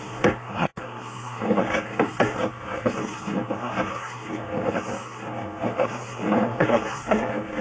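Sewer inspection camera rig: a steady electrical hum with a faint high tone, broken by irregular knocks and clicks as the camera is worked along the pipe, getting busier near the end.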